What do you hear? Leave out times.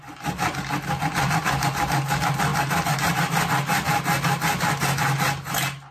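Handsaw cutting through a thin wooden strip in a plastic miter box.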